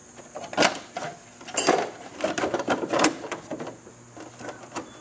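Plastic body panel of a Victory Vision motorcycle being worked by hand under a lip: a handful of irregular knocks and clicks of plastic against plastic.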